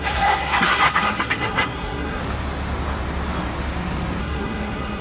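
A vehicle horn sounds once, a steady held tone lasting about a second and a half, starting about half a second in, over the steady low rumble of city street traffic.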